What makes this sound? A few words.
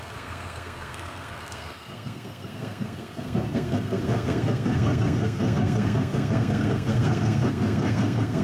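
stream, rain, train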